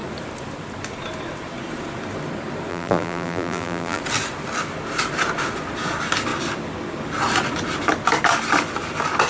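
Hot water trickling from a stainless kettle into a cup of instant udon, then a knock and a string of paper-and-foil crinkles and sharp little plastic clicks as the cup's lid is pressed shut and a small plastic figure is set on top of it. The clicks come thickest and loudest near the end.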